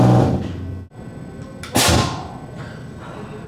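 Fuel vapour in a glass jam-jar jet catching light with a whoosh and a low hum from the jar, dying out about half a second in; a second, sharper whoosh about one and a half seconds in.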